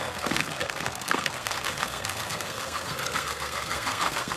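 Dry soybeans pouring from a plastic bag into a bucket of water: a dense, rapid pattering of many small hard beans hitting the water.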